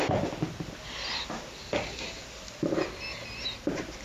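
A few light, separate knocks and clicks of tools and small carburettor parts being handled on a workbench, spaced roughly a second apart.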